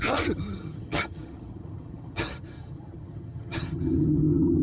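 A man gasping for breath in a few short, ragged gasps about a second apart, winded after a sword fight. Near the end a low steady droning tone swells in.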